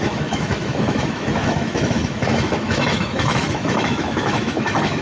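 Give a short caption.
Indian Railways LHB express coaches rolling past, their wheels clacking over the rail joints over a steady rumble.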